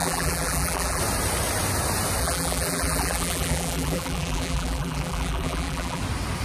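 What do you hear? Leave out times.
Steady splashing of fountain jets falling back into a pond, over a low rumble.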